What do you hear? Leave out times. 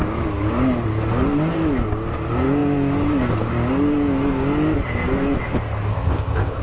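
Can-Am Maverick X3's turbocharged three-cylinder engine driven hard, its pitch rising and falling again and again as the throttle goes on and off, heard from the cockpit.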